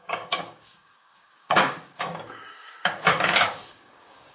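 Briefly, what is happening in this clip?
Large pipe wrench turning a threaded steel pipe fitting into the boiler tapping: irregular metallic clanks and scrapes as the jaws bite and are repositioned, in uneven spurts through the whole stretch.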